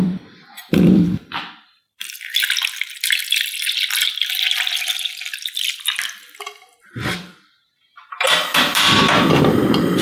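Raw potato chunks dropping into an empty non-stick pan with two heavy thuds, then water poured over them for about four seconds. A short knock follows, and near the end a clatter runs into a steady noise as the cookware goes to the gas stove.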